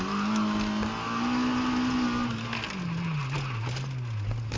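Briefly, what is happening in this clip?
Citroën Saxo VTS's 1.6-litre 16-valve four-cylinder engine heard from inside the cabin, driven hard through a slalom course: the revs climb and drop again and again through short bursts of acceleration, with tyres squealing in the turns.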